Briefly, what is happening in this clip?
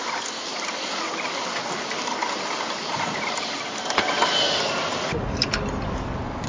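Ratchet wrench clicking as the lug nuts are spun off the rear wheel of a 2011 Honda CR-V.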